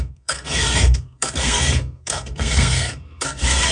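Round chainsaw file rasping across a steel chain cutter tooth in repeated level strokes, about one a second with short pauses between. The strokes are reshaping a damaged cutter to a C-shaped profile.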